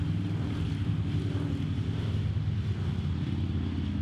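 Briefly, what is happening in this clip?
A cordless drill's motor running steadily at speed, spinning the saw-blade axial flux alternator, with a low hum and a faint high whine.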